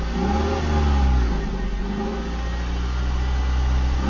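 Car engine running with a deep, steady note, revved up and back down about a second in and revved again near the end.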